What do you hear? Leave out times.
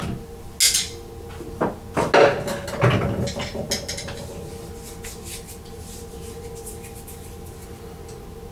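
Scattered clinks and knocks of hand tools, screwdrivers among them, being picked out and handled.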